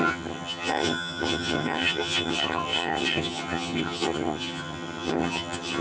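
Indistinct voices talking in the background, with short light clicks and knocks of kitchen work.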